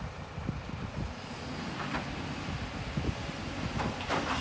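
Volvo EC350 excavator's diesel engine running while its bucket dumps a load of dirt and rocks into a steel dump-truck bed, giving an irregular rumbling clatter of soil and stones landing. Sharper scraping sounds come about two seconds in and again around four seconds in.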